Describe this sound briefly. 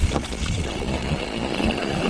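Mountain bike clattering and rattling continuously over a rough, rocky dirt trail, with wind rushing over the action camera's microphone.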